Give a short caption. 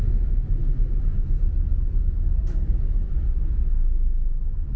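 Double-decker bus in motion, heard from on board: a steady low rumble of engine and road noise, with a few faint clicks.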